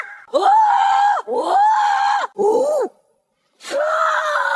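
A voice giving a run of short, loud, arching cries, then after a brief pause a longer cry that slowly falls in pitch.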